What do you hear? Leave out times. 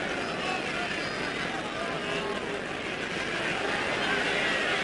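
Gaelic football stadium crowd.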